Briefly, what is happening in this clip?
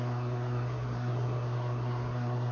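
Oliver farm tractor engine running steadily under load, towing a loaded lime spreader, with a strong low drone.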